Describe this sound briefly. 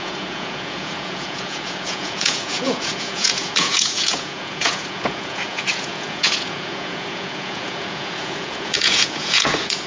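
Fillet knife chopping on a plastic cutting board.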